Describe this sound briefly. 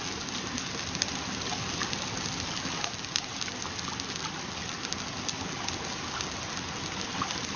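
Campfire crackling: scattered sharp pops over a steady high hiss.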